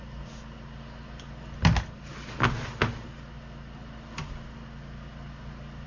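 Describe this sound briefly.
Pneumatic brad nailer firing single shots into cedar and wood cabinet parts, about nine sharp cracks at irregular intervals.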